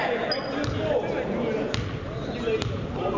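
Basketball bounced three times on a hardwood gym floor, about a second apart: a player dribbling at the free-throw line before the shot. Voices chatter in the gym underneath.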